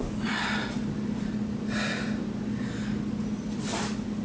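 A woman breathing hard from exertion mid-exercise: three breaths, roughly one every two seconds, over a steady low hum.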